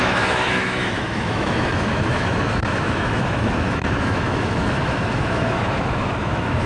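Steady road traffic noise heard from a moving motorbike: engine and tyre rumble from the bike and surrounding city traffic, with a heavy low rumble.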